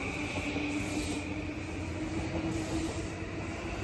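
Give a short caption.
E235-1000 series electric train accelerating out of the station: its traction-motor whine climbs steadily in pitch over the rumble and clatter of wheels on the rails. The train's rooftop air conditioners run loudly underneath.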